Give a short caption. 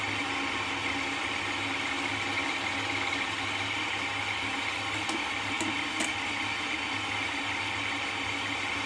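Milling machine running steadily, its spindle turning an end mill, a steady hum with a whine and a few steady tones.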